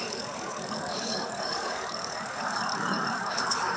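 Steady rush of wind and wheel noise on asphalt from a ride along a street, even in level throughout.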